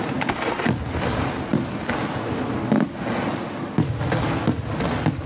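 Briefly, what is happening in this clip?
Aerial fireworks shells bursting overhead during a display.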